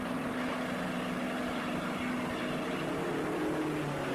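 Sprint car engines running at racing speed, several at once in a steady drone, one engine's pitch dropping about four seconds in.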